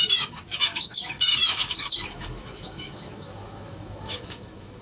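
Caged zebra finch singing: a run of quick, buzzy, repeated notes for about the first two seconds, then only a few faint chirps.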